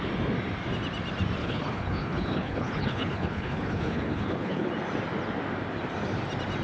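Steady distant running of a taxiing Cessna Citation III's twin turbofan engines, heard as an even low rush, with birds chirping a few times over it.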